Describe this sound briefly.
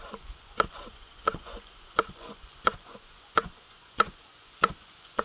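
Kitchen knife chopping through sausage halves onto a wooden cutting board, a sharp knock at each stroke.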